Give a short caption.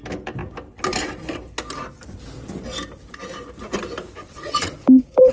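Metal hand tools and oil-burner parts clinking, tapping and scraping in irregular handling.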